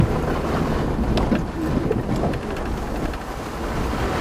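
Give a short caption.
Truck driving over a rutted, muddy dirt trail, heard from inside the cab: a steady low engine and tyre rumble.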